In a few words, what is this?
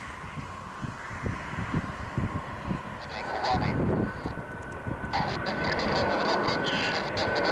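jet aircraft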